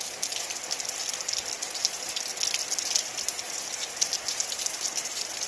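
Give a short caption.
Steady rain falling.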